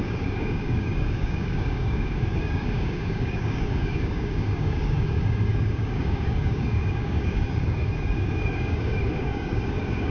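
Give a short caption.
Passenger train coaches rolling past at speed: a steady rumble of wheels on rail with a high ringing tone held above it.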